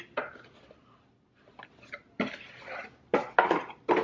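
Cardboard packaging being opened and handled: a box lid pulled open and a product box taken out and turned over, giving irregular scrapes, rustles and light knocks, with a short pause about halfway.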